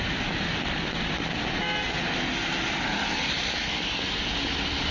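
City street traffic, with cars passing and a steady rush of road noise, and a short car horn toot about two seconds in.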